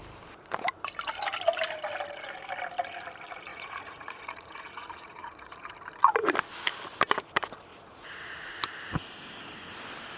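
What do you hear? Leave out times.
Water heating in a finned heat-exchanger pot on a backpacking gas canister stove.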